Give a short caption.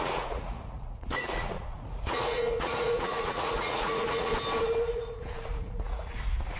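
Pistol shots at steel targets, each hit answered by the clang of the steel plate.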